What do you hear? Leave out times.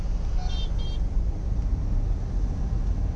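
Busy city road traffic: a steady low rumble of idling and passing engines.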